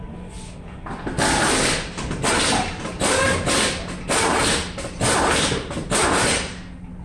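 Pneumatic impact wrench hammering lug nuts on a truck wheel, in about seven short, loud bursts.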